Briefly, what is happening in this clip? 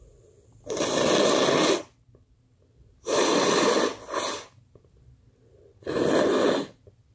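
A person with a head cold blowing their nose into a tissue.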